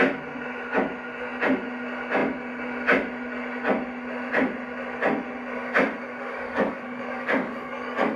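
LGB garden-scale model steam locomotive running slowly, with a regular chuff about every three-quarters of a second over a steady hum; the hum stops about three-quarters of the way through while the chuffing carries on.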